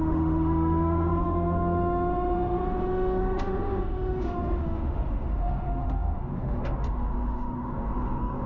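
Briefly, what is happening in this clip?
Hyundai IONIQ 5 N under hard acceleration, heard from inside the cabin.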